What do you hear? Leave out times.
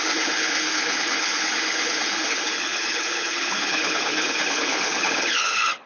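Cordless drill drilling holes in a pickup's tailgate: light clicks of metal hardware being handled.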